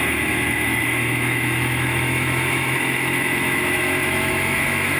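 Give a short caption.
Dirt-track modified race car's V8 engine heard from inside the car at speed.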